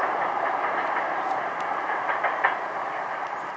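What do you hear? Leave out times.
Freight train of tank wagons rolling away on the rails: a steady rumble and rattle of wheels on track, with a few sharp clacks.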